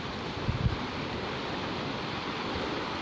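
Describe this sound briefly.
Small sea waves breaking and washing up a concrete slope and among rocks, a continuous surf wash that swells and eases.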